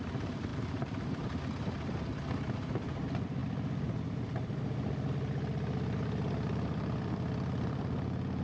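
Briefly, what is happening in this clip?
Harley-Davidson Dyna Super Glide Custom's 1584 cc V-twin running through a Vance & Hines aftermarket exhaust while the motorcycle is ridden at steady speed, a deep, even exhaust note.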